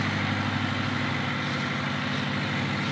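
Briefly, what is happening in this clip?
Deutz tractor's diesel engine idling steadily.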